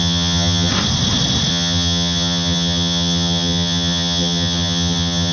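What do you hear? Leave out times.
A steady, high-pitched insect chorus that holds at one level, with a low rumble beneath it.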